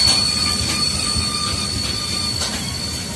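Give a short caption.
Long freight train of wagons loaded with steel coils rolling past at close range.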